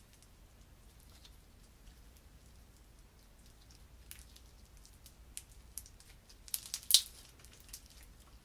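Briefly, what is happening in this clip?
Slime being squeezed and stretched by hand, making scattered faint crackles and small clicking pops.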